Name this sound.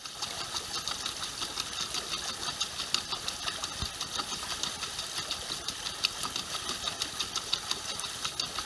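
boat motor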